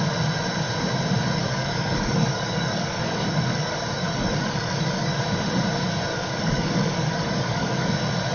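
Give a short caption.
Recorded womb sound: a loud, steady low whooshing rumble that wavers continuously, with a hiss above it and a thin steady high tone.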